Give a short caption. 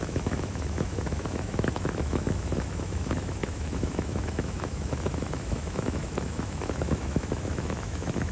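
Steady rain falling, a continuous hiss thick with the small ticks of individual drops.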